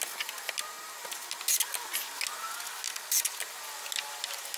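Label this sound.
cordless drill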